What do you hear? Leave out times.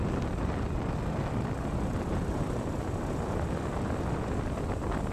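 Steady rush of wind and road noise from a moving vehicle.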